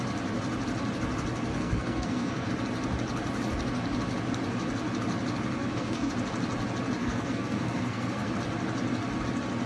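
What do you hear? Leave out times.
Battery-powered toothbrush buzzing steadily as it brushes a small dog's teeth, an even hum with no breaks.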